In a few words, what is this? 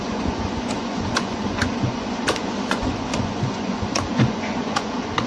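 slime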